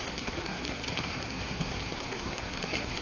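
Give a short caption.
Underwater near silence.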